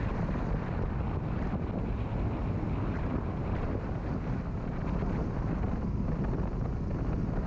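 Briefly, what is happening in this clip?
Steady rush of wind over the microphone from riding at speed on a 2015 Yamaha FJ-09, with the motorcycle's three-cylinder engine running underneath.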